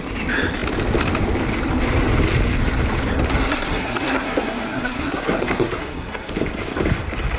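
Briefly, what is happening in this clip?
Wind rushing over the microphone and tyres rolling on a dusty dirt trail as an electric mountain bike descends, swelling and easing, with scattered knocks and rattles from the bike over bumps and stones.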